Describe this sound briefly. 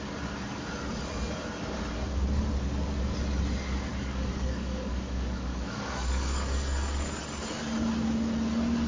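Engine and road noise heard inside the cab of a moving truck: a steady low drone that swells and fades.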